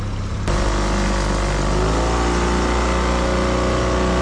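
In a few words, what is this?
boat motor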